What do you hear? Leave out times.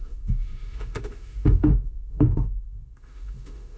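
Metal seat suspension base knocking and scraping against the tractor's floor brackets and bolts as it is shifted by hand to line up the mounting holes: about half a dozen dull clunks.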